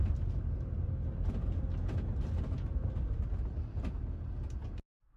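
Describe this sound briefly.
Motorhome cabin on the move.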